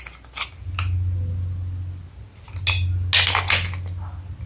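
Hard plastic toy container clicking and snapping as it is handled and opened, with a few light clicks near the start and a cluster of sharper, louder clicks about three seconds in.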